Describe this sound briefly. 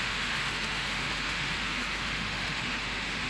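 OO gauge model freight train of Cavalex TEA oil tank wagons and flat wagons rolling along the layout's track.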